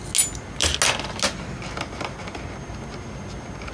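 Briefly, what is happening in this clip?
Small metal parts of an Abu Garcia Ambassadeur 2500C baitcasting reel clicking and clinking as the reel is handled and taken apart.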